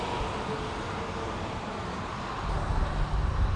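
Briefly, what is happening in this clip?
Road traffic on a highway feeder road.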